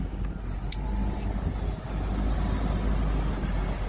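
Car engine idling with a steady low rumble, heard from inside the cabin while the car creeps forward in a drive-thru lane. A single sharp click sounds about a second in.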